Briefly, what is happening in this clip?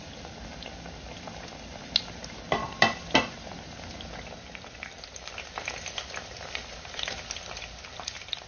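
Pork belly slices frying in hot oil in a pan: a steady sizzle full of crackling pops of spitting fat.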